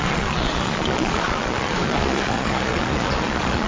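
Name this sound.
water splash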